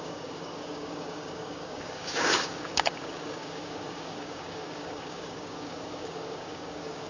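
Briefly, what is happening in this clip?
Water boiling in a pot on a gas stove: a steady bubbling hiss.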